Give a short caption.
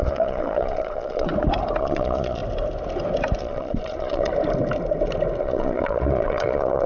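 Seawater gurgling and sloshing.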